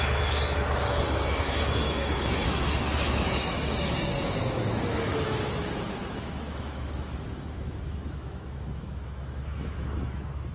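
A Boeing 777-300ER's twin GE90 turbofans passing low overhead on final approach. Loud jet noise with a whine that drops in pitch as the plane passes, then the sound fades away over the last few seconds.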